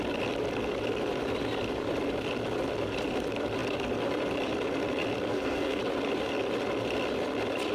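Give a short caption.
A pack of mountain bikes riding over cobblestones, heard from a camera mounted on one of the bikes: a steady rattle of the bikes and tyre noise, with scattered clicks.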